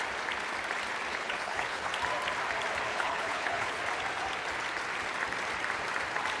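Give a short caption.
Concert hall audience applauding steadily, a dense wash of clapping that holds at an even level.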